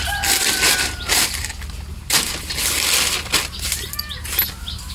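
A few scattered sharp clicks and knocks, and a chicken clucking briefly about four seconds in.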